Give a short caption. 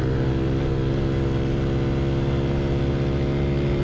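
Yamaha TT-R110 pit bike's 110cc four-stroke single-cylinder engine running under way, held at fairly steady revs.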